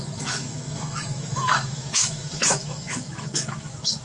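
Macaque monkeys giving a series of short, sharp high-pitched squeaks and chirps. The two loudest come about half a second apart, a little past two seconds in.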